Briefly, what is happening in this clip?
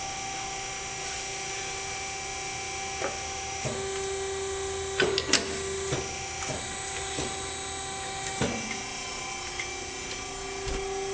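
Geka hydraulic ironworker running, its hydraulic pump giving a steady hum.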